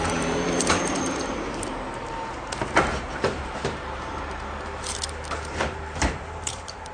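Scattered sharp knocks and clicks, about seven of them, over a low steady rumble that fades near the end.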